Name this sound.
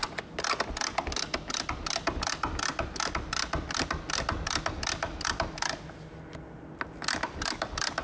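rivet nut tool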